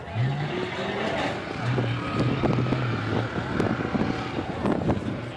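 Ultra4 off-road race car's engine revving as it climbs a boulder hill: the pitch rises about half a second in, then holds a steady drone through the middle, with scattered clicks and knocks along the way.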